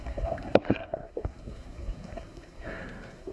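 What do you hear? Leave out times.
Muffled underwater water noise picked up by a submerged camera: churning and gurgling.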